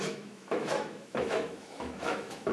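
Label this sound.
footsteps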